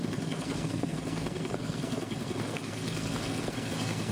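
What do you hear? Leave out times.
UH-1 Huey firefighting helicopter: loud, close turbine and rotor noise while it hovers with its Bambi Bucket dipping in the water.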